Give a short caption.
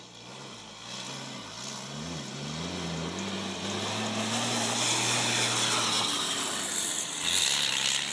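MAN rally truck's diesel engine running hard as the truck drives past over loose gravel and sand, with tyre and stone noise.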